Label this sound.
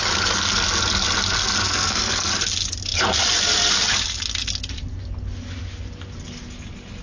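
water tap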